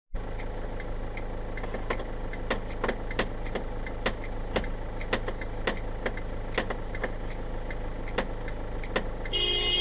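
Car turn signal clicking steadily in the cabin, about three ticks a second, over a low engine hum, starting after half a second of silence. Near the end a brief pitched tone and a single loud thump as one SUV bumps into the back of another.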